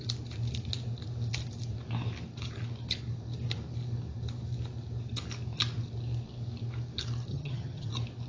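A person chewing food close to the microphone, with irregular mouth clicks and smacks, over a steady low hum.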